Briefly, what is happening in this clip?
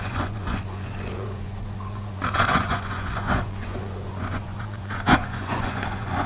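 Carving chisel pushed by hand through a wooden relief panel: a steady run of short crisp cuts and scrapes.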